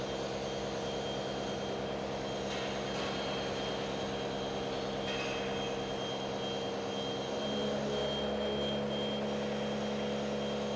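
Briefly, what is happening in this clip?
100 mm face-milling cutter on a CNC gantry milling machine cutting S355 steel at 450 rpm: a loud, steady machining noise with a thin high whine.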